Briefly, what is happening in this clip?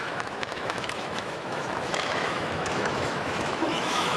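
Ice hockey arena sound during play: a steady crowd hubbub with skate blades scraping the ice and scattered sharp clicks of sticks on the puck.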